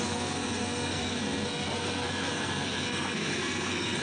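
Robot vacuum cleaner running with a steady whirring hum of its motor, with a sneaker caught against its front.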